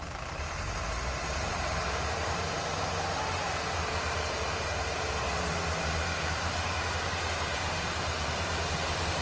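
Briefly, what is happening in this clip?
Massey Ferguson 385 tractor diesel engines, two working in tandem, running hard under heavy load to haul a loaded sugarcane trolley.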